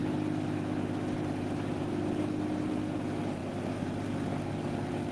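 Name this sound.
aero engine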